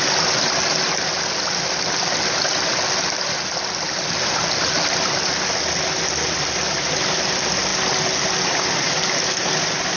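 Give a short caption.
Aerated koi pond water bubbling and churning at the surface, a steady rushing splash, with a steady hum underneath.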